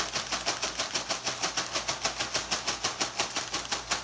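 Sealed bag of tortilla chips shaken rapidly back and forth, the chips rattling inside the crinkly snack bag in a fast, even rhythm of about eight rustles a second.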